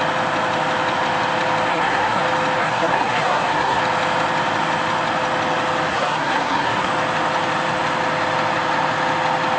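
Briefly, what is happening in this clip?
Asphalt paver's engine running steadily as it lays asphalt, an even mechanical drone with a steady whine through it.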